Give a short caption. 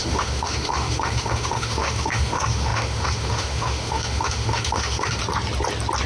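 A red fox lapping raw egg from an enamel bowl.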